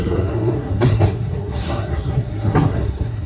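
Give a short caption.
Electric commuter train running slowly through a station yard, heard inside the front car: a steady low running hum with irregular clicks and knocks as the wheels cross points and rail joints.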